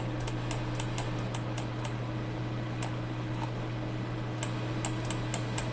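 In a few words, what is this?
computer mouse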